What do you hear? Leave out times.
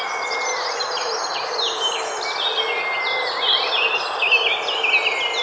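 Small songbirds singing and chirping without a break, a busy mix of high, quick notes, over a steady rushing background noise.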